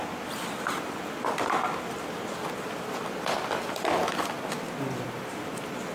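Packaging being handled: scattered crackles and clicks, loudest a little under two seconds in and again about four seconds in. The sound cuts to dead silence briefly near the end.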